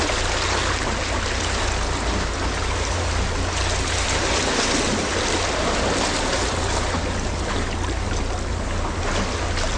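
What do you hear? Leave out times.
Steady wind buffeting the microphone with a low rumble, over a continuous wash of waves at the shore.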